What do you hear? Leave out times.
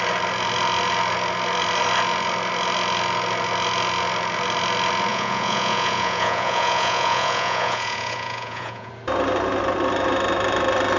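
Drill press running steadily, its spindle drilling into a hand-held metal plate. The machine gives a steady whine with several held tones.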